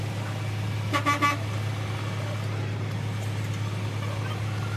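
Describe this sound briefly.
A steady low engine drone, with a few sharp metallic clinks and clanks, some of them ringing briefly, from a spanner working the nuts on a truck's wheel hub.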